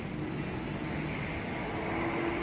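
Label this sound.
engine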